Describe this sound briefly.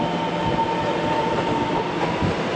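Taiwan Railways EMU700 electric multiple unit running past close by.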